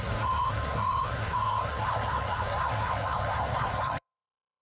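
Fire engine siren heard from inside the cab over the engine's low drone. It gives an alternating two-tone hi-lo pattern, then switches about two seconds in to a fast yelp sweeping up and down about four times a second. The sound cuts off suddenly near the end.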